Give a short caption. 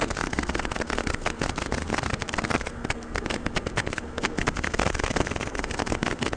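Dense crackling static from a webcam microphone, with rapid irregular clicks over a faint steady hum.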